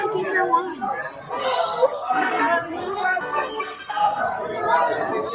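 Chatter of several people talking at once, overlapping voices with no single speaker standing out.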